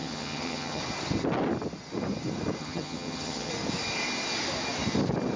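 Jet engines of an American Airlines Boeing 757 rolling along the runway: loud, steady engine noise with a high whine.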